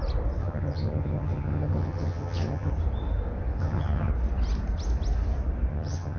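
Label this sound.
bird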